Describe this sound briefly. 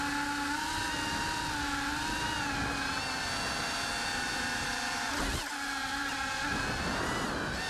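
FPV quadcopter's electric motors and propellers heard through the onboard camera: a steady buzzing whine that shifts in pitch as the throttle changes.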